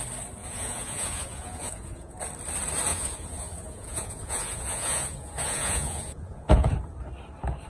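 Thin clear plastic bags rustling and crinkling as they are rubbed and pulled apart by hand. About two-thirds through, a sharp knock, followed by a few lighter knocks.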